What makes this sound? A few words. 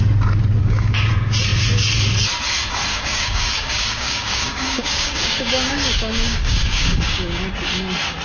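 sandpaper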